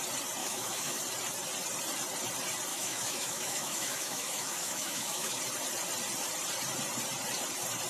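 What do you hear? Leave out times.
Heavy storm rain pouring down in a steady, even hiss.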